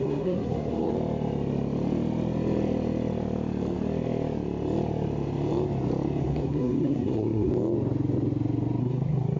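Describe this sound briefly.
Snorkeled ATV engine running steadily.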